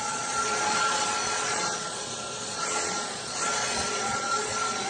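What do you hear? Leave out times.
Upright vacuum cleaner running on carpet.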